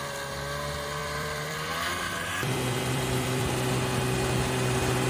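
Snowmobile engine running as the machine drives along a groomed ski slope, its pitch rising slightly about one and a half seconds in. Then, heard from aboard, the engine runs louder and steady.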